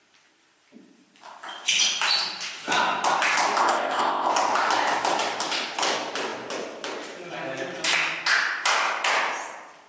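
Table tennis ball tapping off bats and table in a short rally, then from about two and a half seconds in loud clapping and shouting from spectators and players as the point is won, dying away near the end.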